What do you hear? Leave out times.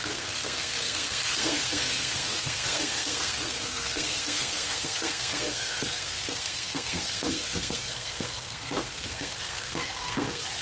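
Shrimp sizzling steadily in hot oil in a pan, being stirred, with many short clicks and scrapes of the utensil against the pan.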